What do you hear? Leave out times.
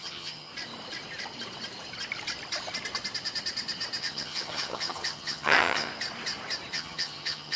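Wild birds calling at dusk over a steady high trilling chorus.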